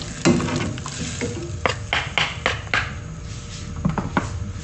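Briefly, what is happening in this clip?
Two wooden spatulas stir ground pork and squash in broth in a wok, knocking against the pan now and then.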